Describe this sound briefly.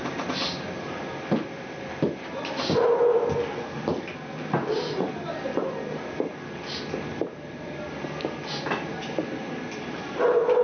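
Repeated drawn-out cries and calls from a party next door, coming in through an open window.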